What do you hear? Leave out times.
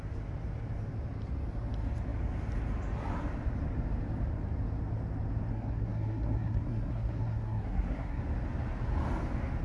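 Car driving along a street, heard from inside the cabin: a steady low rumble of road and engine noise.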